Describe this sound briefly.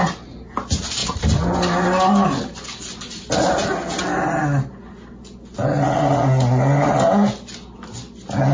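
Pugs growling in play while tugging on a shoe.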